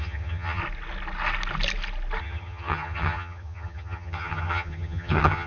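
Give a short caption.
Sea water sloshing and splashing against a surfboard-mounted camera, with a steady low rumble of water on the microphone.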